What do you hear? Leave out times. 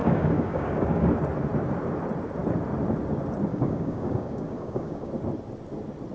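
Thunder.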